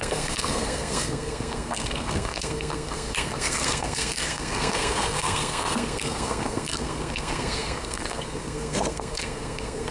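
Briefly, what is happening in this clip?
Close-miked eating sounds: biting into and chewing lemon pepper chicken wings.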